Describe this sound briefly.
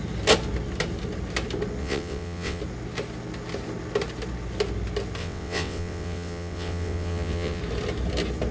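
Shop-towel rag, wet with paint, rubbed and twisted over a hollow ABS plastic Stormtrooper armor piece, with scattered light clicks and knocks as the plastic is handled. A steady low hum runs under it.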